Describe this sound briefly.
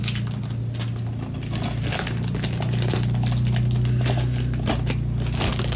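Plastic shrink-wrap being picked at and peeled off a DVD case: faint crinkling and tearing with many small scattered clicks, over a low steady hum.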